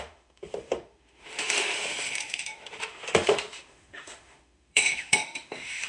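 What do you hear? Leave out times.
Clinks and knocks of a ceramic bowl and a glass jar being handled, with two longer stretches of hiss-like noise between them.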